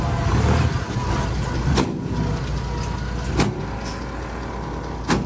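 Dump truck's diesel engine running while its tipped bed unloads soil and rocks, the low rumble heaviest in the first second, with three sharp knocks about two, three and a half, and five seconds in.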